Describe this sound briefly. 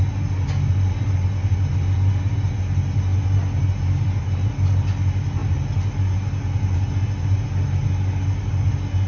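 Hotpoint 9327 vented tumble dryer running a low-heat drying cycle: a steady motor hum and drum rumble, with scattered light ticks.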